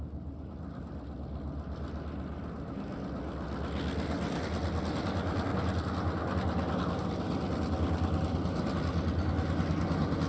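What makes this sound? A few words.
freight train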